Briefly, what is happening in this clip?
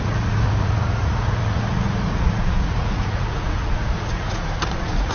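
A hand cultivator's tines scratching lightly through loose, freshly turned garden soil, over a steady low rumble that swells and fades.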